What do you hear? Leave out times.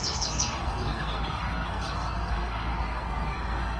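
Songbirds calling.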